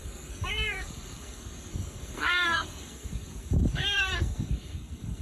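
A cat meowing three times in a husky voice, each meow arching up and falling away: affectionate, attention-seeking meows. A short thump comes just before the third meow.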